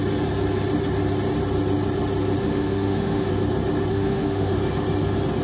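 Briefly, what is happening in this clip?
Drill press motor running steadily, used as a lathe to spin a wooden plane knob, while a hand tool held against the turning wood rubs and scrapes it into shape.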